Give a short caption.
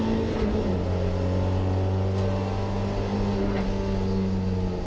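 Mk1 Ford Escort race car engine at racing speed, heard from inside the caged cockpit, its revs repeatedly climbing and dropping through gear changes and corners.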